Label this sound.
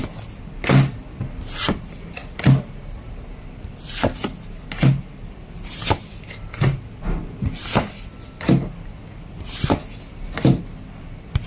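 trading cards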